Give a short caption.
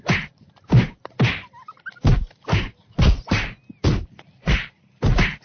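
Fight hits.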